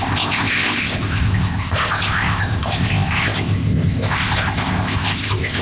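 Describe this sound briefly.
Shallow pond water sloshing and splashing in uneven swells as azolla is scooped up with a plastic basket and the water drains out through it.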